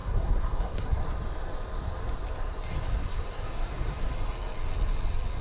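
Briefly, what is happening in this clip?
Wind rumble on a bike-mounted camera's microphone, with tyre and road noise from a road bike rolling along.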